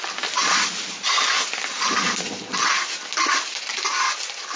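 Irregular scraping, rubbing and crackling as a whole chicken is singed over a wood fire and its charred feathers are rubbed off, in short uneven bursts about every half second.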